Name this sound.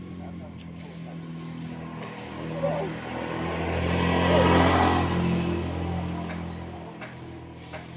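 vehicle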